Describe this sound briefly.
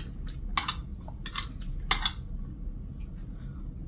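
A metal fork clinking and scraping against a ceramic plate while scooping rice: a few scattered sharp clicks.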